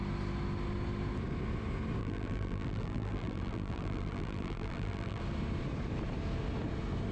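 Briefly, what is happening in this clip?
Motorcycle engine running on the move with heavy wind rush on the microphone.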